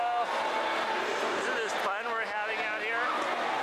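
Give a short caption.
People talking and calling out close by over a steady crowd din in a large, echoing hall.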